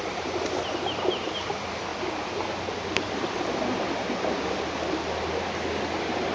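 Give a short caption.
Steady rushing of muddy floodwater flowing across a flooded yard.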